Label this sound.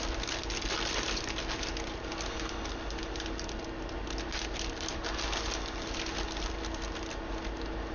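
plastic bag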